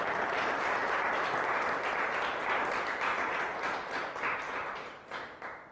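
Audience applauding, a dense patter of many hands clapping that thins out and fades over the last few seconds.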